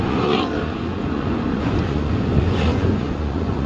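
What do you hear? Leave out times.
Steady car cabin noise while driving on a wet road: engine and tyre rumble heard from inside the car.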